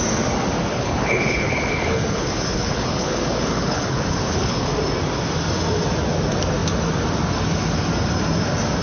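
Steady background noise of a large indoor exhibit hall, an even rumble and hiss, with a couple of faint clicks about six and a half seconds in.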